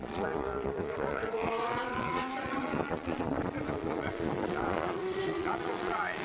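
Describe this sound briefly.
Historic GT and touring race cars' engines running hard past the track, several cars at once.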